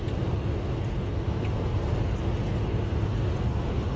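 Steady low rumble of a semi-truck heard from inside its cab.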